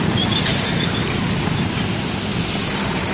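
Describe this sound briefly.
Diesel engines of a line of Massey Ferguson tractors running steadily: a low, even engine drone.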